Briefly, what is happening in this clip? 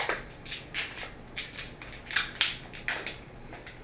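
A green latex modelling balloon squeaking and rubbing as it is twisted by hand into small one-finger bubbles with pinch twists.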